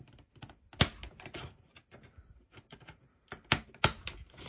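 Plastic clips of a Verbatim SATA SSD's casing clicking and snapping as the case is pried apart with a plastic pry tool. A few sharp snaps stand out (one at the start, one about a second in, two close together near the end) among lighter ticks and scrapes.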